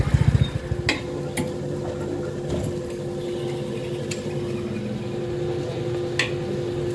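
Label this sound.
motorcycle engine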